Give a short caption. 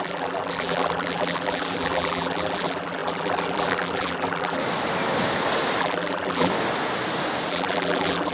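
Small waves breaking and washing up over a pebble beach: a steady wash of surf with several bigger waves surging in with a louder hiss.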